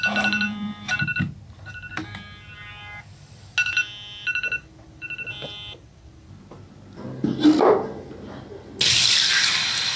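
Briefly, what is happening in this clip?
Smartphone alarm ringtone.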